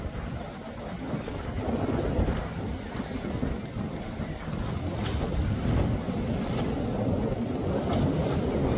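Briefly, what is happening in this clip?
Outboard motors on center-console boats running at speed, with water rushing and splashing against the hulls as they push through choppy waves.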